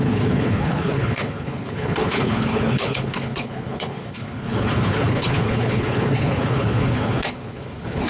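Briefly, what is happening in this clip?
Metal spatula clinking and scraping on a flat steel griddle as fried egg is cut and pushed around, with sharp clinks scattered through. A steady low rumble runs underneath.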